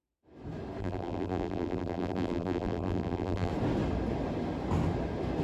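Passenger train running on rails, heard from inside the carriage: a steady noise of the wheels on the track that starts after half a second of silence, with a sharp knock about four and a half seconds in.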